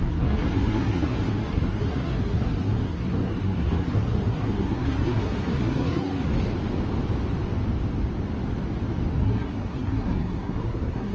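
Ocean surf breaking and washing over coastal rocks, a continuous rush that swells as waves come in, with wind rumbling on the microphone.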